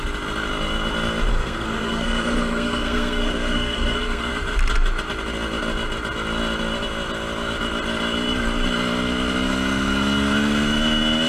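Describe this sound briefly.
TM Racing 250cc dirt bike engine running under load on the trail, its pitch rising and falling with the throttle.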